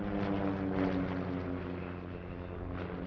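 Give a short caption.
Percival Provost's Alvis Leonides nine-cylinder radial engine and propeller during aerobatics overhead.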